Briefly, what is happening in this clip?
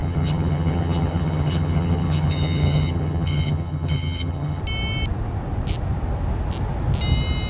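Wind rushing over the microphone in flight.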